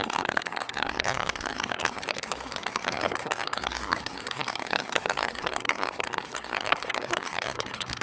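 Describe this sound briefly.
Light rain pattering on an open umbrella held just over the microphone: a dense, steady stream of tiny drop ticks.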